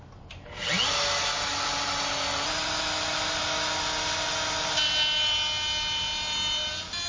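Table-mounted wood router switched on, winding up with a quickly rising whine about half a second in, then running steadily at full speed with a high whine.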